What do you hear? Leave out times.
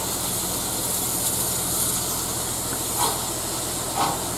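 Steam-hauled train heard from an open carriage window, a steady hiss and rumble as it slows under the brakes for another stop.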